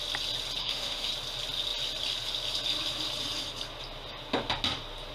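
Kitchen tap running steadily for about four seconds, then a quick run of five sharp clacks, like a utensil knocking on dishes, which are the loudest sounds here.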